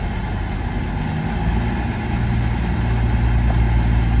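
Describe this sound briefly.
Diesel multiple-unit train at a station platform.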